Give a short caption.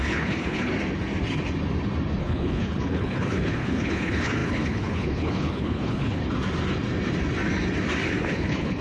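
Empty freight train of oil tank cars rolling past, its wheels clacking steadily over the rail joints.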